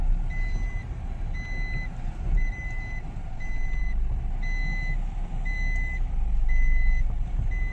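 Car's reverse parking chime beeping at an even pace, about one short beep every three-quarters of a second, heard inside the cabin over the engine's low rumble as the car backs up.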